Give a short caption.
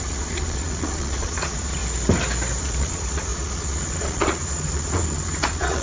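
A steady hiss over a low hum.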